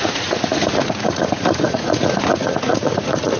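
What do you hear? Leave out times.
Heavy monsoon rain falling steadily, with many individual drops striking close by.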